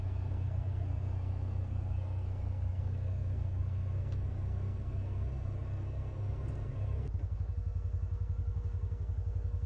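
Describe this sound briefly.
Vehicle engine idling, a steady low rumble heard from inside the cab.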